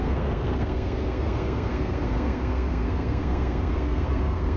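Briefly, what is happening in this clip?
Light propeller plane's engine and propeller droning steadily, heard from inside the cabin in flight, with a constant rush of air over the fuselage.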